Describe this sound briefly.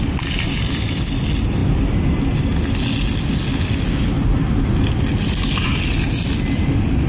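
Outdoor background noise: a steady low rumble with a hiss that comes and goes.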